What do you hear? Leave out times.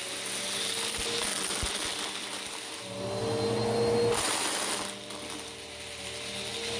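Bissell Power Force Helix upright vacuum running over carpet, its motor noise swelling and dipping as it is pushed and pulled, with scattered sharp clicks of small plastic beads being sucked up.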